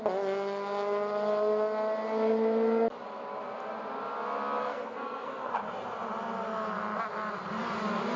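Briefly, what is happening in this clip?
Rally cars, among them a Peugeot 208 and an Opel Kadett, passing one after another at full throttle.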